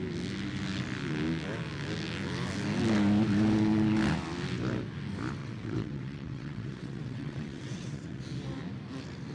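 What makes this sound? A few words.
dirt bike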